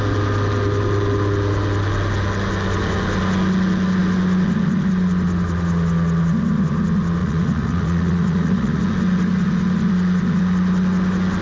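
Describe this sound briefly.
Rotax 582 two-stroke twin engine and pusher propeller of a homebuilt float gyroplane droning steadily in flight.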